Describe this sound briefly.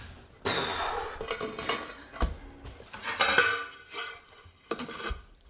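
Ceramic floor tile being set by hand into mortar: it scrapes and clinks against the neighbouring tiles as it is slid and pressed into place.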